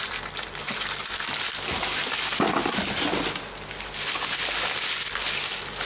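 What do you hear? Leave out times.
Clear plastic packaging crinkling and cardboard boxes rustling and knocking as a boxed part is unwrapped by hand, in irregular bursts with sharp clicks.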